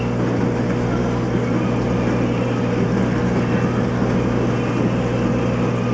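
Aquarium pump running with a steady low hum over a constant hiss of moving, bubbling water.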